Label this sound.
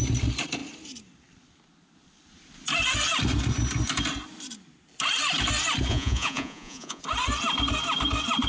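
ATV starter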